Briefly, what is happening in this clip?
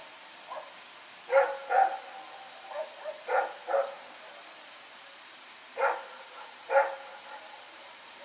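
Belgian Malinois barking in repeated bouts of a few quick barks.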